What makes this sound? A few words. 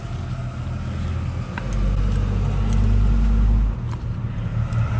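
motor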